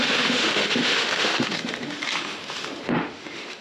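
Brown paper bag crinkling as lumps of pine resin are poured from it into a glass jar, the pieces clicking against the glass. A single sharp knock about three seconds in, then it goes quieter.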